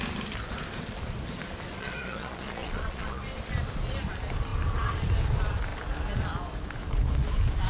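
Outdoor ambience while walking a paved promenade: wind rumbling on the microphone, with footsteps on the paving and faint voices of passers-by. The wind grows louder in the second half.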